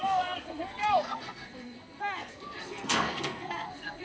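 Scattered shouts and calls from players, coaches and spectators at a youth football game, with no clear words. A louder burst of noise comes a little after three seconds in.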